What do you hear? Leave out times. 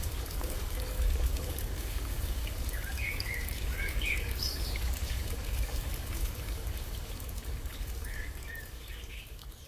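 Waterfall pouring steadily.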